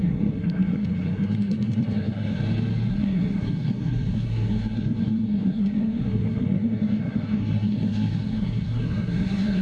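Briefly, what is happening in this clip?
Motorcycle engine heard from on board, its pitch climbing and dropping again and again as the bike accelerates and changes gear on a twisting road.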